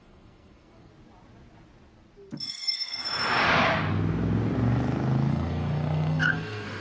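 A short, high-pitched tone about two and a half seconds in, then a police car driving past: engine and road noise swell quickly, hold, and fade away.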